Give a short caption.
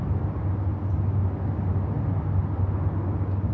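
Diesel commuter train approaching with a low engine rumble that grows louder.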